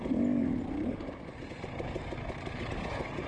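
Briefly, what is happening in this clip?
Off-road dirt bike engine revving up and down under repeated bursts of throttle, the pitch rising and falling as it is ridden hard along the race trail.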